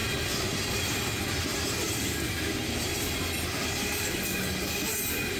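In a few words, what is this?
freight train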